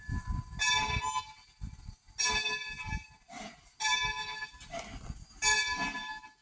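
Locomotive bell ringing slowly and evenly, about one stroke every second and a half, each stroke ringing on and fading before the next, as the train moves.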